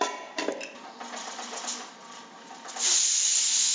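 A steel lid clinks and scrapes as it is set onto a steel tin inside the pressure cooker. About three seconds in, a loud steady hiss cuts in: steam blasting out from the pressure cooker's weight valve, one of the cooker's whistles, the sign it has built up pressure.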